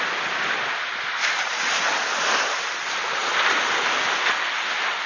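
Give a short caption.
Small ocean waves breaking and washing up a sandy beach.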